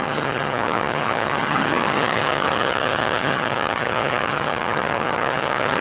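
Steady rush of wind over the microphone and road noise from riding a RadRover electric bike.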